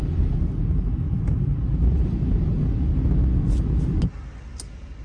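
Car driving, heard from inside the cabin: a loud, low rumble of engine and road noise that drops sharply about four seconds in, with a couple of faint clicks.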